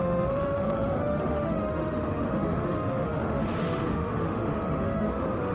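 FPV quadcopter's brushless motors and propellers whining in flight over a steady hiss, the pitch wavering slightly up and down as the throttle changes.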